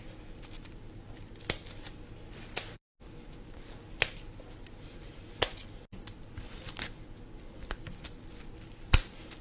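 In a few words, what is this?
kitchen utensils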